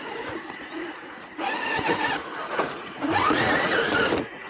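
RC rock crawler's electric motor and gear drivetrain whining under throttle as it climbs rock, in two bursts whose pitch rises and falls, about one and a half seconds in and again past three seconds.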